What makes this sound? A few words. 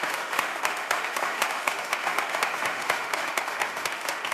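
audience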